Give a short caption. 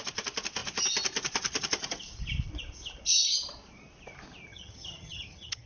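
White chickens being herded.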